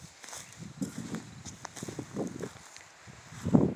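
Footsteps of a person walking on dry dirt and scrub: a handful of uneven steps, the loudest just before the end.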